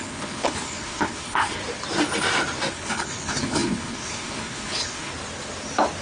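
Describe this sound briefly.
Wooden box panels being handled and fitted together during a glue-up: a handful of light wood-on-wood knocks.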